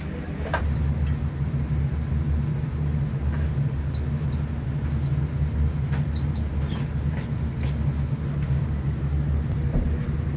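Steady low machine hum, like restaurant kitchen equipment or ventilation running, with a scattering of light clicks and clinks of tableware.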